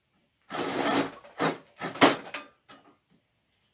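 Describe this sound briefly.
Hand panel saw cutting through a wooden board held in a vice, rasping back-and-forth strokes in three runs separated by short pauses.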